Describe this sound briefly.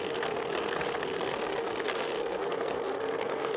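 Steady wind rush and tyre noise on a camera mounted to a racing bicycle at speed, with a constant mid-pitched hum under it.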